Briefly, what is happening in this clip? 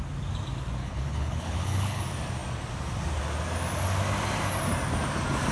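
Heavy truck's diesel engine running as it comes through the intersection and passes close by, with car traffic.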